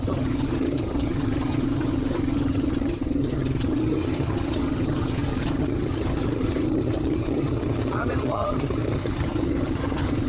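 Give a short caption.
Honda 400EX quad's single-cylinder four-stroke engine running at steady, moderate revs under way on a dirt trail, with little change in pitch.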